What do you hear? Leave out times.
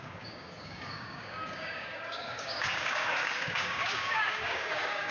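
Basketball bouncing on a hardwood gym floor amid indistinct shouting voices, all echoing in a large gym.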